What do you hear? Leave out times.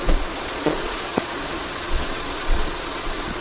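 Blini batter sizzling faintly in a hot frying pan, with small pops.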